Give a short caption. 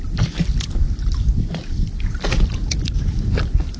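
Wind rumbling on the microphone and water slapping against the hull of an inflatable boat.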